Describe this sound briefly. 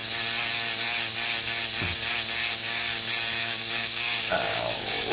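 Electric tattoo machine buzzing steadily, a constant pitched mechanical drone that starts abruptly.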